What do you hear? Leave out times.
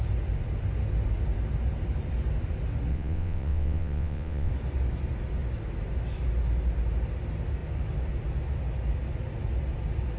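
Steady low rumble of vehicle engines and traffic in a slow-moving traffic jam.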